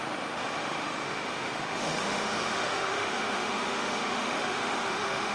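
2200-watt Quiet Power Technology inverter generator running in eco mode, its engine surging slightly about one and a half seconds in as the RV air conditioner's fan comes on as a load, then running steady at the slightly higher speed.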